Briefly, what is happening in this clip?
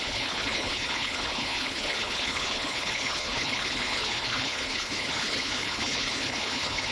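Band sawmill running steadily as its blade rips a lengthwise cut through an old teak log: an even, unbroken machine noise.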